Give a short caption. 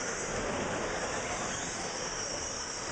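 RC stadium trucks racing: high-pitched motor whines rising and falling over a steady rush of noise.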